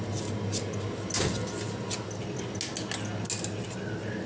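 Scattered light metallic clinks and jingles over a faint steady hum, with a sharper click about a second in.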